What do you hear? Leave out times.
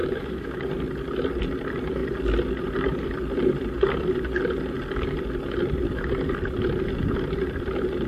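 Steady rumbling road noise and vibration picked up by a handlebar-mounted bike camera on a bicycle climbing slowly.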